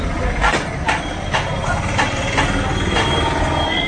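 Heavy meat cleaver chopping meat on a wooden log chopping block, repeated sharp chops about two a second.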